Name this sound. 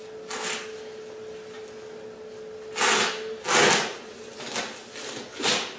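deer hide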